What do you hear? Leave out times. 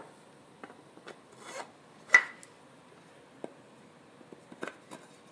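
A metal rod scraping and sliding through drilled holes in wooden boards as it is pushed through several of them to test whether the holes line up, with small knocks of wood on wood. Short scrapes and clicks come and go.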